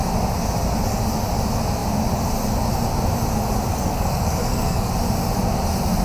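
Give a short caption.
Steady, unbroken rush of air in a paint spray booth: the booth's air flow and a spray gun's compressed-air hiss.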